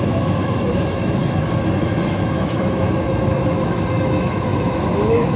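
Dubai Metro train running steadily, heard from inside the carriage: an even rumble with constant high tones over it.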